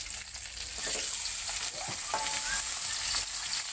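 Pindang fish sizzling in hot oil in a wok, the frying hiss growing louder about a second in as the fish goes into the oil, with a metal spatula scraping in the pan.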